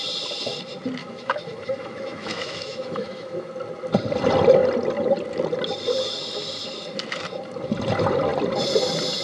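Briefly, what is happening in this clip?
Scuba diver breathing through a regulator underwater. Each inhale is a short high hiss and each exhale a louder burst of bubbling exhaust, in about four slow breath cycles.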